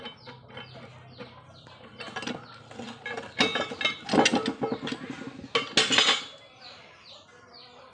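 Steel clanking and rattling as a homemade rebar bar clamp is handled, with its screw jaw and ribbed bar knocking together in a run of loud clatters around the middle. A bird chirps repeatedly throughout in short falling chirps.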